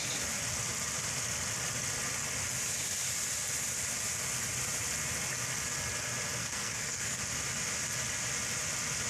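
Steady low machine hum under a constant high hiss, unchanging throughout.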